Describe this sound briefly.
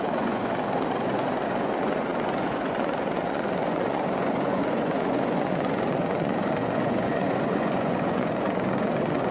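Helicopter overhead, its rotor and engine giving a steady noise.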